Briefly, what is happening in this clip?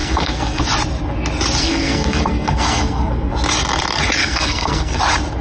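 Glossy pages of a K-pop album photobook being turned by hand: paper swishing and rustling through several page turns, with hands sliding over the paper.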